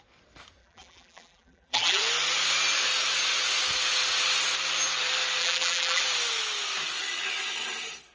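Corded angle grinder with a wire cup brush switched on about one and a half seconds in, spinning up and scrubbing the steel of a planter arm to clean it for welding; near the end it is switched off and its motor winds down. Before it starts there are only a few light handling clicks.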